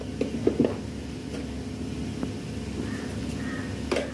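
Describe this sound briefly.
Scattered light clinks and knocks of kitchen utensils and cookware.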